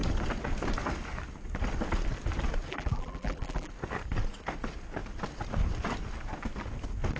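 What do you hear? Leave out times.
Mountain bike riding fast down rocky singletrack: a dense low rumble with tyres crunching over stones and the bike rattling in quick, irregular knocks.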